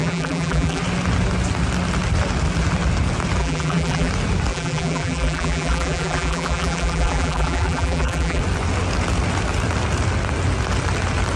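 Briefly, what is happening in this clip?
Steady rain falling, with the low, steady hum of a boat engine running underneath.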